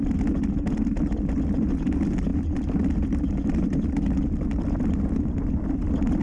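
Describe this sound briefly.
Mountain bike descending a rough trail at speed: steady wind buffeting on the camera's microphone and tyre rumble, with constant rattles and knocks from the bike over roots and rocks.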